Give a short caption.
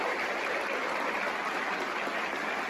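Concert audience applauding.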